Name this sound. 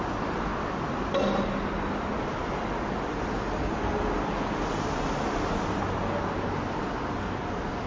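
railway station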